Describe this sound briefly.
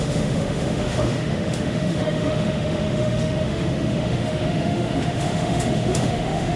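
Inside a Stockholm Metro C20 train running through a tunnel.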